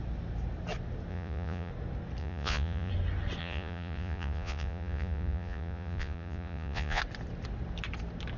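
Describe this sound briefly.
A few short, sharp metal clicks and clinks as a small metal quick-connect fitting is worked by hand. The fitting is rusted inside and stuck, so it will not open and close as it should. Underneath is a steady low rumble.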